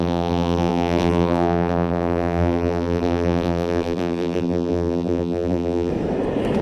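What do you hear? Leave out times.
Strong storm wind buffeting the microphone as a steady low rumble, with surf washing up the beach underneath.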